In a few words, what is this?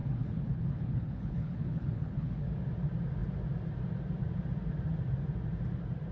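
air dryer blower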